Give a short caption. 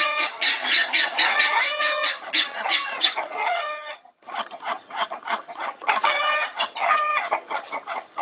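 Farmyard poultry calling together: a fast, steady chattering rattle runs throughout, with louder drawn-out calls breaking in over it several times.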